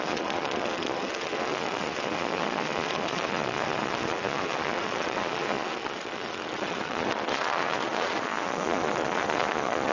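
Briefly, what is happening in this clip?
Motorbike riding along a road.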